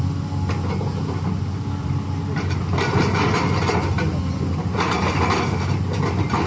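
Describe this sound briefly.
LiuGong tracked excavator's diesel engine running steadily with a low hum while it digs.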